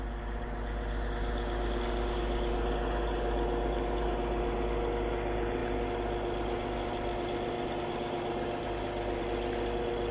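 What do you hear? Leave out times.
Steady drone of a sand-dredging machine's engine running at a constant pace.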